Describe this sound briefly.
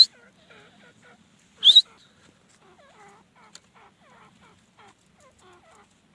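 Grey francolin (teetar) calling.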